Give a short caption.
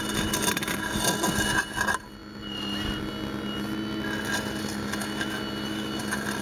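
Radio-controlled model Hitachi hydraulic excavator running: a steady whine from its hydraulic pump and valves.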